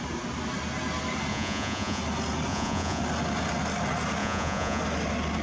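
High Speed Train (the New Measurement Train) passing at speed close by: a loud steady roar of wheels on rail with the low drone of its trailing class 43 diesel power car. The roar cuts off suddenly near the end.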